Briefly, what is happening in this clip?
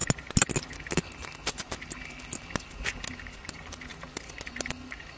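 Close-miked eating sounds: chewing of instant noodles, tomato and lettuce.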